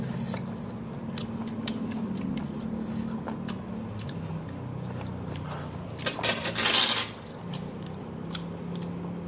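Eating sounds at a table: a metal spoon clicking against a plate and chewing, with a loud breathy hiss about six and a half seconds in as a diner reacts to chili heat from spicy green-mango rujak.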